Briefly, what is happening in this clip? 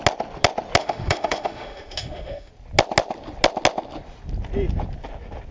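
Semi-automatic pistol shots fired rapidly, mostly in quick pairs, with short pauses between strings.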